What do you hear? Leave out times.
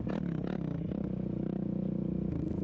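Yamaha Raptor 700R sport quads, with their single-cylinder four-stroke engines, revving up and down with the throttle while riding a trail.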